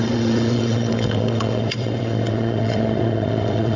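Boat motor running with a steady hum, and one sharp click a little over one and a half seconds in.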